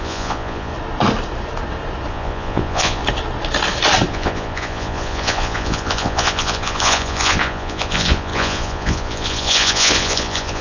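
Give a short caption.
Foil wrappers of Panini Intrigue basketball card packs being handled and torn open: scattered crinkles and short rips.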